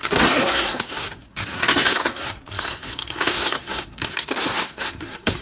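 Purple slime pressed and squeezed by hand, crackling and popping densely as the air pockets in it burst. One long burst comes first, then shorter irregular bursts about every half second.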